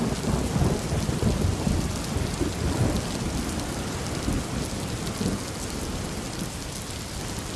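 Recorded rain falling steadily, with a low rumble of thunder that slowly dies away.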